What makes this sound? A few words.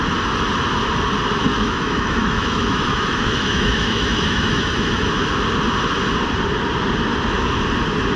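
wind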